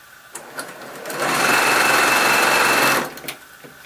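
Domestic electric sewing machine stitching a seam through patchwork fabric. It speeds up, runs steadily for about two seconds, then stops. Small clicks come before and after, with a sharp click near the end.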